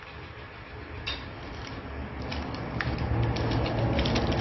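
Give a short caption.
Plastic piping bag crinkling as it is handled.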